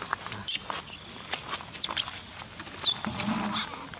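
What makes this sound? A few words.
monkey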